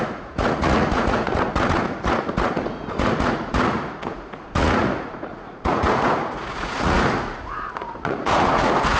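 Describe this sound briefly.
Fireworks and firecrackers going off: a rapid, irregular string of sharp bangs, with crackling between them.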